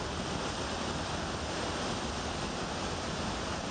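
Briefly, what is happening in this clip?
Rapids and waterfall rushing: the Gardner River's whitewater pouring over boulders and down Osprey Falls, a loud, steady, unbroken rush of water.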